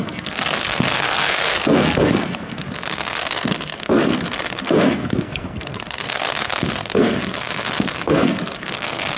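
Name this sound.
firework battery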